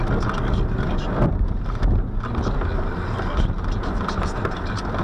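Inside a VW Passat B6 driving slowly over a rutted, muddy forest track: a steady low rumble of engine and tyres, broken by frequent small knocks and clatters as the car rides over the rough ground.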